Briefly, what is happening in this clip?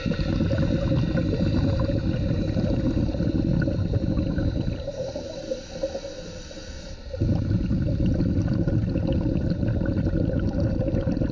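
Underwater breathing of a scuba diver on a regulator.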